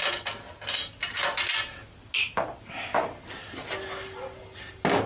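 Sheet-metal clanks and rattles as the steel case of an old golf cart battery charger is handled and worked off its loosened transformer: a string of separate knocks, with a sharp bang near the end.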